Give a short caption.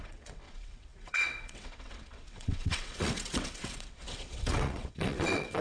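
A series of separate knocks and thuds in a small room, two of them with a short ringing click, as a door is opened and full plastic shopping bags are set down on a table.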